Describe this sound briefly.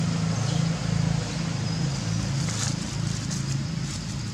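A steady low hum, with a few faint crackles of long-tailed macaques moving over dry leaf litter.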